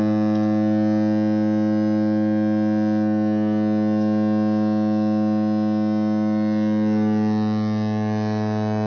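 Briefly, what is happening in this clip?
Cruise ship's horn sounding one long, deep, steady blast.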